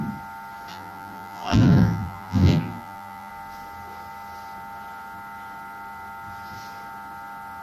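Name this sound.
whiteboard marker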